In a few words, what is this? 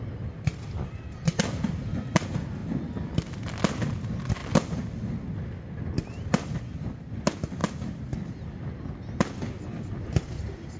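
fireworks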